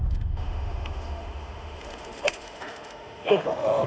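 A single sharp strike about two and a half seconds in: a golf club hitting through the sand on a bunker shot. A low rumble fades away in the first two seconds, and a man's voice starts near the end.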